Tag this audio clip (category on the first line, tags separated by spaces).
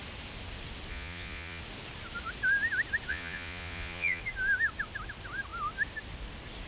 Soundscapes > Nature
ambiance ambience ambient bird birds birdsong field-recording forest nature spring trees wind